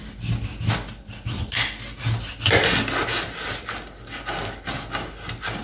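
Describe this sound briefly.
Large kitchen knife sawing crosswise through a whole mackerel on a plastic cutting board, the blade rasping back and forth through flesh and backbone in uneven strokes.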